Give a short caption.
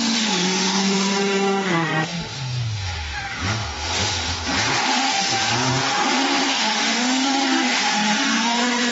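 Rally car engines revving hard through the gears, pitch climbing and dropping with each change.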